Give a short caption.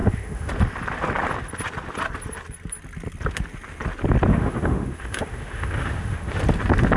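Electric mountain bike ridden fast down a rough dirt trail: tyres rolling over dirt and roots, with chain and frame rattling over the bumps, and wind buffeting the microphone.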